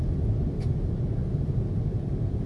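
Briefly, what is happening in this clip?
Cabin noise of a Hong Kong Airlines jet airliner taxiing: a steady low rumble of the engines and rolling gear, with a few faint clicks.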